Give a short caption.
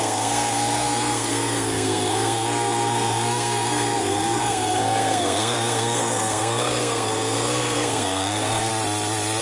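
Small New Paxton two-stroke chainsaw cutting into a jengkol tree trunk.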